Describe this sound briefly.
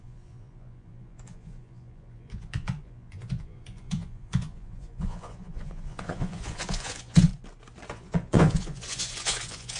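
Small cardboard trading-card boxes being handled and opened: scattered clicks and taps of cardboard.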